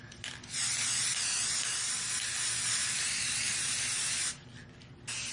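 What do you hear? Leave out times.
Aerosol spray paint can hissing in repeated bursts.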